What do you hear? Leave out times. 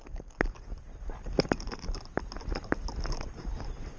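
Six-month-old Doberman pinscher walking on a street, heard from a camera strapped to its back.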